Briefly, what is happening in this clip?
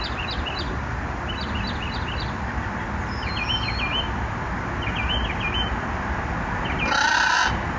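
Several wild songbirds singing in repeated short phrases of high chirps, trills and slurred whistles, a northern cardinal among them.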